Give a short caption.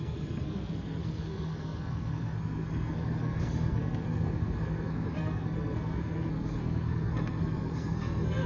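Diesel engines of fire trucks running as they drive slowly past at close range.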